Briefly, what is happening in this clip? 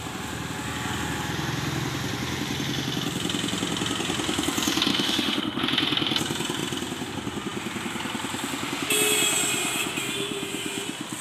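Road traffic passing close by: motor vehicles, motorcycles among them, with a rumble that swells and fades as they go past.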